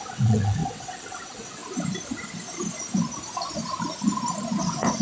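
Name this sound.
water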